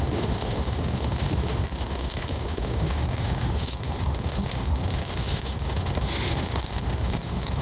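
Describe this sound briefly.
Small kindling fire of birch bark and twigs crackling in a steel fire pit, with many small sharp snaps and cracks as sticks are laid over it, against a steady low rumble.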